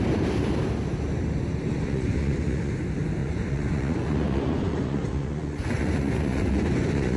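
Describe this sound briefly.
Ocean surf breaking and washing up a beach in slow, repeated swells.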